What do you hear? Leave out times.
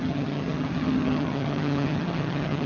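Zero-turn riding mower engine running steadily while mowing grass, its pitch shifting slightly now and then as the mower moves and turns.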